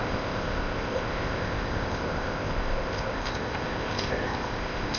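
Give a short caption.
Busy city street ambience: an indistinct murmur of passers-by talking, footsteps and scattered sharp clicks, over a steady low rumble of traffic.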